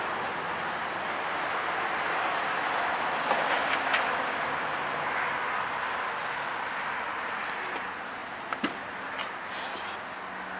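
Steady rushing background noise with a low hum, broken by a few short clicks and knocks: a couple a little past a third of the way in and several more near the end, as the pickup truck's cab door is handled and opened.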